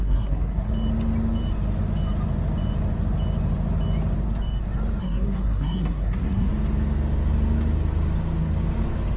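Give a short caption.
Kenworth road train's diesel engine heard from the cab, pulling away and working up through the gears, its pitch stepping at each shift while a high turbo whistle rises and falls.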